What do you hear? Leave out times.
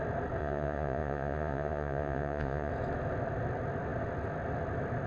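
Steady jet airliner cabin noise in cruise.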